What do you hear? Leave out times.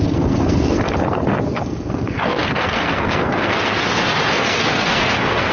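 Ural motorcycle riding along a dirt forest track, its flat-twin engine running under heavy wind buffeting on the microphone. The level dips briefly a few times.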